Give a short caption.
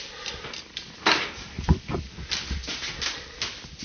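Irregular knocks and clicks of a small handheld camera being handled and moved about.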